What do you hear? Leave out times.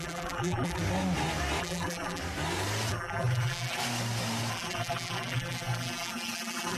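Off-road 4x4 engines revving under heavy load as they plough through deep mud and water, the engine note rising and falling several times.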